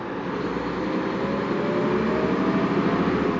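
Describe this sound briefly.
Tractor-trailer's diesel engine and road noise heard inside the cab while driving, the engine note rising as the truck picks up speed.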